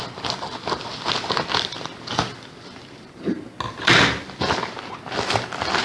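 Scissors snipping through a plastic courier mailer, with the crinkling and rustling of the plastic as it is cut and handled. About two-thirds of the way through comes one loud thump.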